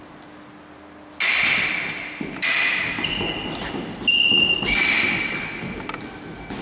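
Foil blades striking each other with a metallic ring, together with feet stamping and thumping on a wooden sports-hall floor: several sharp impacts from about a second in, one with a clear ringing tone a little past the middle, each echoing in the hall.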